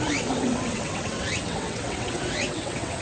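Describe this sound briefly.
A capybara chewing and smacking its lips on hand-fed food, with a few sharp mouth clicks.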